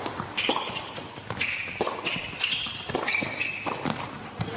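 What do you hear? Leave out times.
Tennis rally on an indoor hard court.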